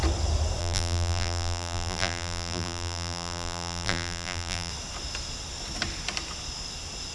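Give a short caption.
Irregular light metal clicks and ticks of a hand tool working a stuck, rounded-off threaded part loose on a Cat D3C dozer's pilot control joystick, over a steady low hum.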